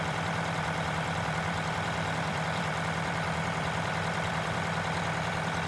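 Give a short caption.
Detroit Diesel 8V92TA two-stroke V8 turbo diesel in a bus, idling steadily to let the turbocharger cool down after a drive.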